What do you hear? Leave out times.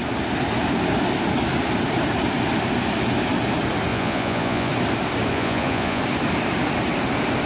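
Waterfall pouring into a rocky pool below, a steady, unbroken rush of water.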